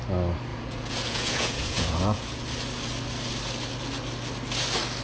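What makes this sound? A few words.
kitchen faucet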